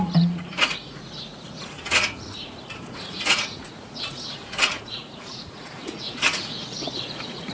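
Old bicycle creaking and clicking at irregular intervals of about a second, a sharp creak at a time, over a faint outdoor background with high chirps.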